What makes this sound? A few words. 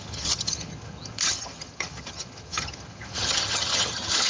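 sticks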